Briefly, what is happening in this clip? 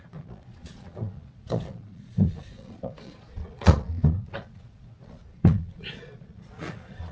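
Irregular knocks, bumps and scuffs of a person crawling backwards out of a cramped loft space over wooden joists and loose cables.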